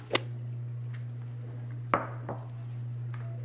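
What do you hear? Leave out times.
Ceramic dishes and a serving ladle clinking and knocking a few times, one of them a bowl set down on a stone countertop with a short ringing knock, over a steady low hum.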